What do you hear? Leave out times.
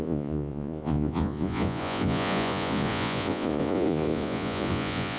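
Fireworks display: repeated sharp bangs of shells going off, irregular and sometimes in quick clusters, over a low rumble.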